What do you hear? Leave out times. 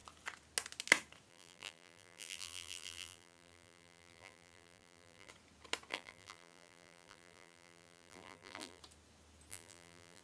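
A metal spatula scraping and crushing pressed eyeshadow in a plastic palette.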